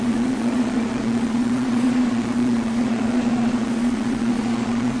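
Room tone: a steady low hum over faint hiss.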